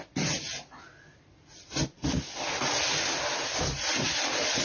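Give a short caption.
Cardboard flaps of a packed balikbayan box scraping and rubbing under hands and knees, with a few dull thumps, as a person kneels on it to press the contents down so the box will close.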